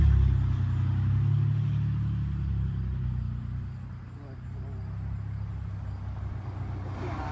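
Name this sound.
car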